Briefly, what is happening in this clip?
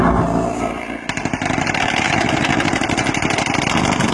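Helicopter-mounted machine guns firing long, very rapid bursts that run together into a continuous buzz, over helicopter noise.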